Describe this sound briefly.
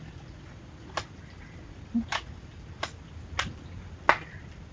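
A .22 air rifle being handled and worked between shots: a run of about seven sharp, irregularly spaced clicks, the last the loudest.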